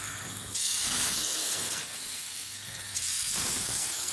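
Grain packing machine running, a loud hiss of noise that shifts in level every second or so as it cycles through bags.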